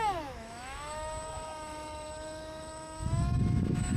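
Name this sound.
RC plane motor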